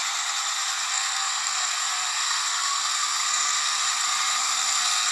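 A steady, even hiss like static or white noise, with no low rumble, that switches on and off abruptly.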